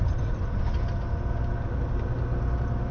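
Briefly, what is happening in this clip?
Volvo semi truck on the move, heard from the cab: a steady low engine and road rumble.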